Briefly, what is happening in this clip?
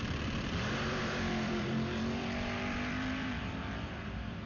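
Drag-racing cars' engines revving and accelerating hard, the pitch climbing and dropping through the gears, with the sound changing abruptly several times from one car to the next.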